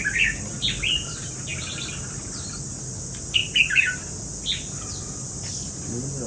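Caged red-whiskered bulbul singing short, warbled phrases in several bursts, the loudest about three and a half seconds in, over a steady high insect buzz.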